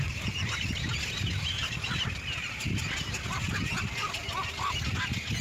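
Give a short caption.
Bird calls over an uneven low rumble.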